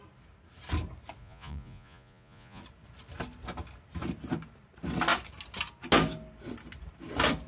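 BMW E46 exhaust manifold with its built-in catalytic converter being worked loose and pulled out from under the car: irregular metal clunks, knocks and scraping as it bumps against the underbody and the wood blocks, the loudest knocks about 0.7 s in and several more in the second half.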